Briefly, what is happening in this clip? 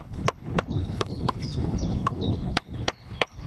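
Hatchet striking concrete.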